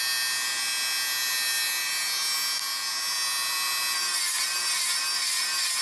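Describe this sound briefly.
Handheld podiatry nail drill running with a steady high whine while its cone-shaped burr smooths down toenails after cutting.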